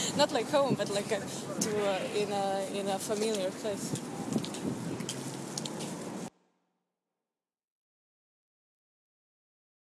Baltijaam market reflections
conversation history and trajectory of Baltijaam market